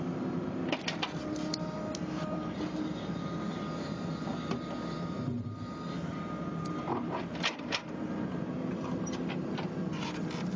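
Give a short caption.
New Holland Kobelco E80B midi excavator's diesel engine running steadily under digging load with a hydraulic whine, broken by scattered clanks and knocks as the bucket digs into and drops soil.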